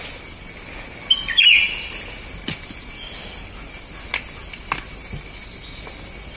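Insects keep up a steady high whine while a bird gives a short chirp about a second in, the loudest sound here. Four or five sharp clicks come through the rest, as the wire fan-guard fish trap is handled and untied.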